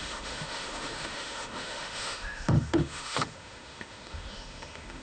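A palm rubbing a sticker flat onto the side of a hard plastic water carrier, a soft rubbing for a couple of seconds. It is followed by three quick, deep knocks about halfway through.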